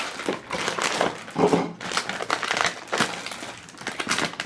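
Crinkling and crackling of a holographic foil blind bag and its small cardboard box being handled and opened, a dense run of irregular crackles.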